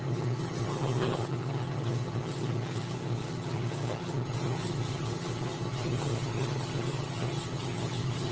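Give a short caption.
Drill press running steadily, spinning a drill bit wrapped in sandpaper while a bushing is held over it and worked up and down, sanding out the bushing's bore: a constant motor hum with a rubbing hiss on top.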